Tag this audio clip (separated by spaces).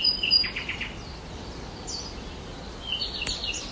birds pacific rain-forest field-recording trail rainforest bird nature national-park volcanoes-national-park jungle hawaii south-pacific